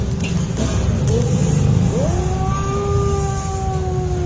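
Domestic tabby cats yowling in a territorial standoff. There is a short low yowl about a second in, then one long drawn-out yowl from about two seconds in that slowly falls in pitch. A steady low rumble runs underneath.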